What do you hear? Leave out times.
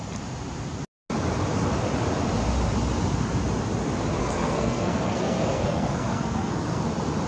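Steady outdoor background rumble and hiss, with no clear single source.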